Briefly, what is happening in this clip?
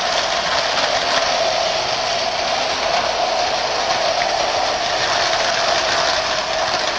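Toy electric train running steadily around its track, its motor and wheels on the rails making a continuous mechanical sound.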